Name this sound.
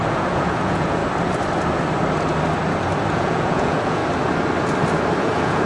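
car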